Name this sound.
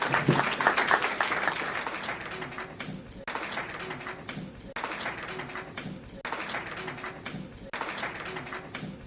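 applause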